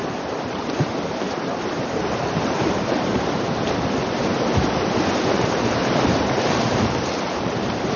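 River rapids rushing steadily over rocks: a loud, even roar of fast-flowing water.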